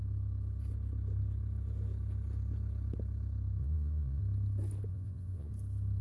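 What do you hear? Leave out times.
Vermeer mini skid steer's diesel engine running steadily.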